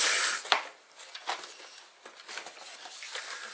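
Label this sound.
plastic bag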